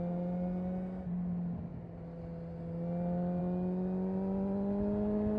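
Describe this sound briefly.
Kawasaki Versys 1000's 1043 cc inline-four running through an Akrapovic carbon exhaust with the dB killer and catalytic converter removed, heard from the rider's seat on the move.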